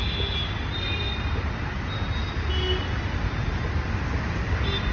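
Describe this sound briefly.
Steady low rumble of street traffic.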